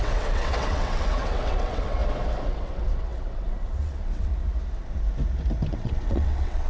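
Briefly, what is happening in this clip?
Road and engine noise of a car driving in city traffic, heard from inside the cabin.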